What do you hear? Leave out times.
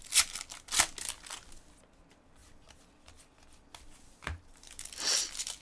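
Foil trading-card pack being torn open by hand and the wrapper crinkled, in several bursts of tearing and crinkling with small clicks between.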